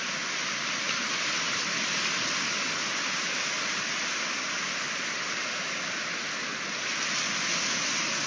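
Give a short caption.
Surf on a flat sandy beach: a steady hiss of small waves breaking and shallow water washing over the sand, swelling a little as each wave comes in.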